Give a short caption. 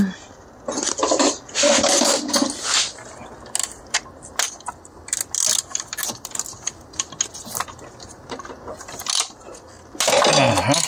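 Socket wrench work undoing two 12 mm bolts on an engine's harness bracket: scattered metal clicks and clinks of tool and bolts, with a few longer rattling spells.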